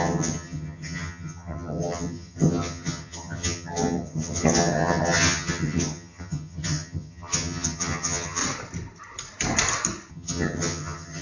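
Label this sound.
dog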